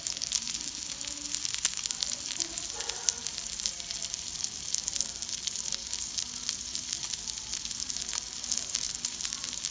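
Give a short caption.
Cubes of Olein 55 wagyu beef searing in butter on a flat metal griddle, the fat sizzling steadily with a dense crackle.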